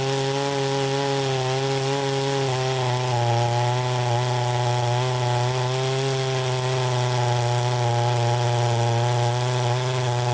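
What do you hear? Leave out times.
Two-stroke clone chainsaw with a 36-inch bar and full-chisel chain running at full throttle under load, cutting through a thick green hardwood log. The engine note holds high and steady, dipping slightly and recovering several times as the chain bites.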